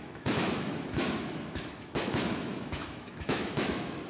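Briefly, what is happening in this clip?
Fireworks display.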